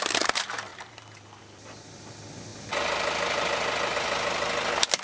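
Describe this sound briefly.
Car tyre rolling over plastic toy vehicles and crushing them.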